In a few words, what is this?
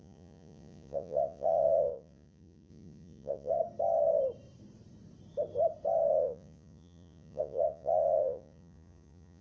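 dove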